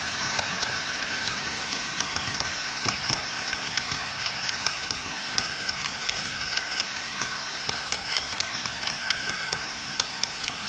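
Model railway passenger coaches rolling past on curved track: a steady rolling hiss with many light, irregular clicks of the wheels over the rail joints, which stop near the end as the last coach goes by.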